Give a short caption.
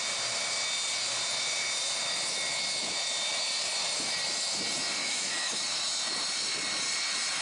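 Boeing 757 jet engines running as the airliner taxis along the runway: a loud steady rush with high-pitched whining tones.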